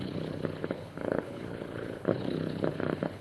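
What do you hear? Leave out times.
Domestic cat purring steadily.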